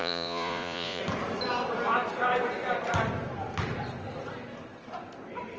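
Indistinct voices echoing in a gymnasium, with a basketball bounced on the hardwood court: two sharp bounces about three seconds in, as the free-throw shooter dribbles at the line.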